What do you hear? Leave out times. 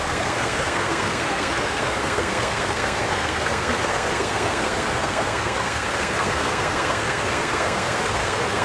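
A small stream spilling over rocks in a little cascade, a steady rushing of water.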